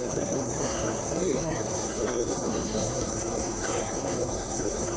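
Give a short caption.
Steady high-pitched insect chorus, typical of crickets or cicadas in the forest, over a low, even outdoor background noise.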